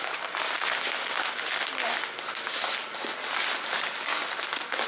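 Rustling and crinkling of a sleeping pad's fabric and its stuff sack as the pad, still holding some air, is rolled and pushed into the bag, with quick scuffs and crackles throughout.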